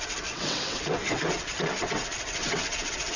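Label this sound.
scrubbing brush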